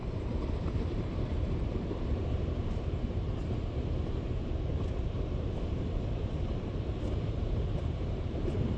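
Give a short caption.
Steady low rumble of the water flowing below a hydroelectric dam.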